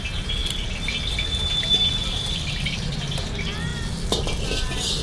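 Cooking oil heating in a large steel wok, crackling lightly as a long steel ladle swirls it around, the ladle clinking against the wok a couple of times.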